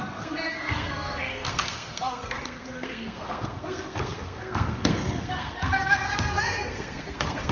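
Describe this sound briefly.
Basketball game in a gym: a ball bouncing on the court floor among sneaker impacts, with players and spectators calling out, all echoing in the large hall.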